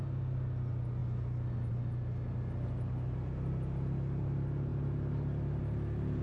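Engine of an open-top off-road tour vehicle running steadily as it drives, a low steady hum whose pitch dips slightly about a second in and rises again about four seconds in.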